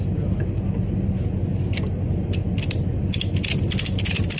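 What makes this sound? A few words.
winch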